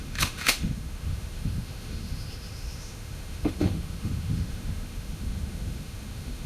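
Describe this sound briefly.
Outdoor field ambience: short animal calls and chirps over a steady low rumble.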